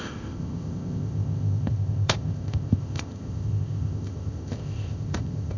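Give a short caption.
A steady low engine-like hum that swells and eases, with scattered sharp clicks from a screwdriver and the plastic console trim being handled.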